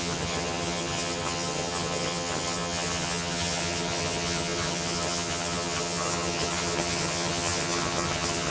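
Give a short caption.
Farm tractor's diesel engine running steadily as the tractor drives across a field, a constant low drone with noise from the ride.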